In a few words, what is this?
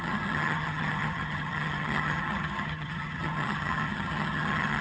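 race truck engine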